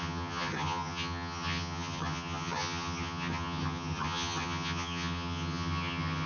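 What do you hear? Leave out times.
Tennis racquets striking a ball in a serve and rally, with softer ball bounces between.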